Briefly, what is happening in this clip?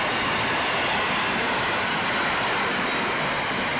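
Container freight train.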